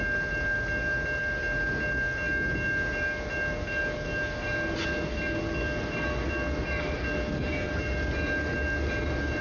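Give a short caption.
A grade-crossing warning bell rings steadily while a Canadian National diesel freight train approaches and its locomotive rumbles past.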